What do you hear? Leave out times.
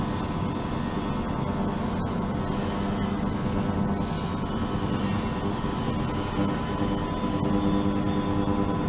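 Steady electric hum of a small motor-driven circulation pump and ultrasonic equipment running on a water tank.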